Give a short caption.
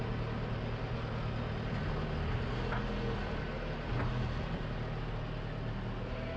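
Farm tractor engine idling steadily, with a few short knocks and clanks over it.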